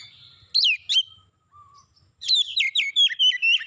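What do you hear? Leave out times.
Oriental magpie-robin singing loud phrases of rapid, sweeping high notes.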